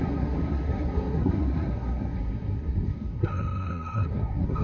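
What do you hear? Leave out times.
JCB 3CX backhoe loader's diesel engine running and revving as it manoeuvres.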